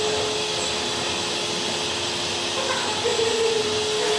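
OMNI 1325 CNC router spindle running with a steady whine over a rushing noise as the bit engraves a wooden board.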